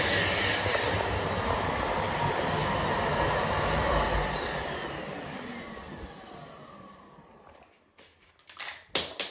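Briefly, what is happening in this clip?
Bosch BGS21X320 bagless canister vacuum cleaner running at full suction, with sharp clattering as Lego pieces rattle up the nozzle and hose.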